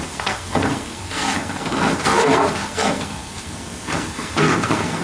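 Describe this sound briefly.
Carded action figures being handled and set back on a wooden display shelf: scattered rustles of cardboard cards and plastic blisters with light knocks against the wood.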